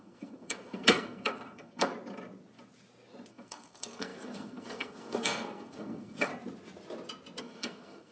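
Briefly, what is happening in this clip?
Hands working small metal parts inside a furnace's burner compartment, threading a new thermocouple's sleeve into the pilot holder: irregular clicks, taps and scrapes.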